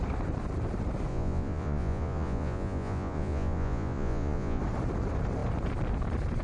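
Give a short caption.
Loud, steady wind buffeting the microphone aboard a center console boat running across open water.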